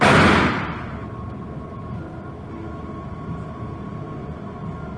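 A single handgun shot just after the start: a sharp crack whose echo rings on in the enclosed indoor range and dies away within about a second, followed by a steady low background hum.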